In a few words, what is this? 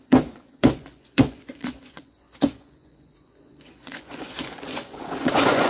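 knocking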